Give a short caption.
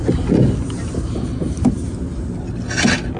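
Scattered knocks, bumps and scrapes of handling in a small fishing boat: rod, reel and gear knocking about in the hull.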